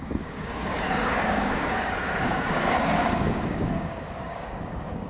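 Electric multiple unit passenger train passing at speed: a loud rush of wheels on rail and air that swells about a second in, peaks as it goes by and fades after about four seconds.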